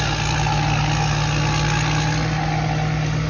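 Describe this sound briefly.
Engine of a 270 hp tracked rice combine harvester built by P. Charoen Phatthana, running steadily under load as it crawls and harvests through deep mud, with a thin high whine above the engine that wavers slightly in pitch.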